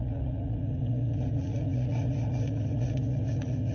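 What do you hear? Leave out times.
Steady low machine hum heard underwater.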